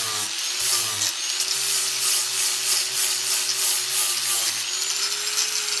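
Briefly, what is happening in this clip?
Angle grinder with a sanding disc, its speed set by an inline 240-volt dimmer switch.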